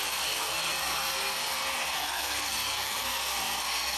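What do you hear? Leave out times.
Electric livestock clippers running steadily as they are pushed against a heifer's thick coat. Their combs are blunt, so the clippers are not cutting the hair.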